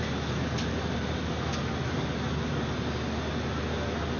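Steady street traffic noise, with light sharp chops of a curved machete cutting a green coconut, about once a second in the first two seconds.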